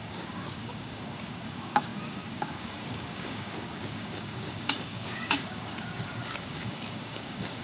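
Fish scales being scraped off a sea fish with the blade of a pair of scissors: quick, repeated rasping strokes at about three a second, with a few sharper clicks.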